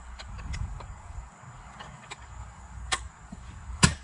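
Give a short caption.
Hammer blows on a bent metal deflector from a lawn mower deck, laid across a wooden beam, straightening it. A few scattered light taps.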